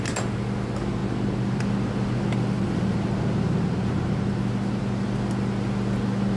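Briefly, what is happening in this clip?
Steady hum of electric shop fans.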